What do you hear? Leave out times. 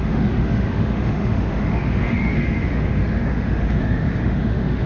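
Shinkansen bullet train running at speed, heard from inside the passenger cabin.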